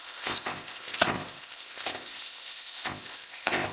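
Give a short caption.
Ground beef sizzling as it fries in a stainless steel pot. It is being stirred with a spatula, which scrapes and pushes through the meat in about seven separate strokes.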